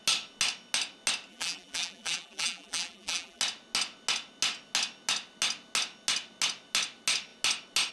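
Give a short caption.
Hammer blows on a guillotine tool sitting on the anvil, forging the shoulder of a tenon on a red-hot steel bar.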